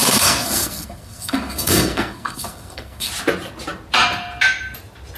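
Workshop clatter: a short burst of hiss right at the start, then scattered knocks and clinks of metal tools and parts, one about three and a half seconds in with a brief metallic ring.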